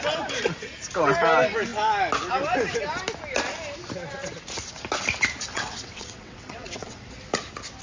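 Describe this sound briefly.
Pickleball paddles hitting a plastic ball: scattered sharp pops at irregular intervals.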